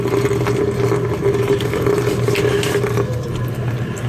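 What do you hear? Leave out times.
Brine water trickling out of a plastic bag of shell-on shrimp into a stainless steel sink, over a steady low hum.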